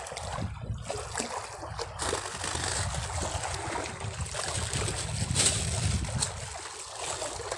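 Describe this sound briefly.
Seawater sloshing and trickling at the water's edge.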